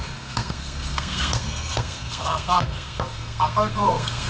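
A butcher's cleaver chopping goat meat and bone on a wooden log chopping block, with sharp, irregularly spaced chops, about half a dozen in under five seconds.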